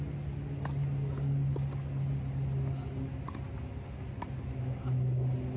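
Tennis ball struck by rackets and bouncing on an artificial grass court during a rally: sharp pops about a second or two apart, four of them clear. Under them runs a steady low hum, the loudest sound, swelling twice.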